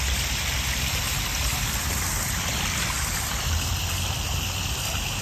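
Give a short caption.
Steady trickle of water running into a backyard koi pond.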